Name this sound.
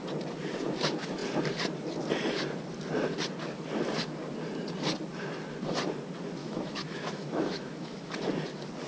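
footsteps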